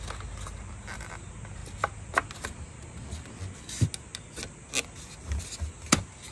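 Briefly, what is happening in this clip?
Wooden prop stick being fitted into a metal window-frame track: scattered sharp clicks and knocks of wood against the frame, with short scrapes and rubbing.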